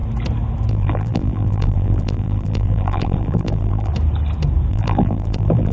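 Low, steady rumble of wind and water on a small paddled boat, with a soft paddle splash now and then. Faint regular clicks run about three a second.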